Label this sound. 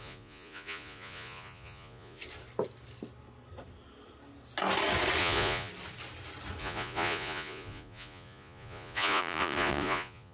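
coin pusher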